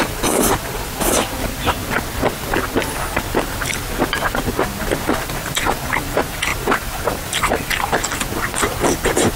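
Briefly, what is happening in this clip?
A person chewing food close to a clip-on microphone: a steady run of small wet mouth clicks and crunches.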